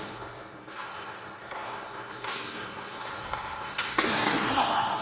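Table tennis ball being hit back and forth: irregular sharp knocks of the ball on bats and table, each echoing. The loudest hit comes about four seconds in and is followed by a longer noisy stretch.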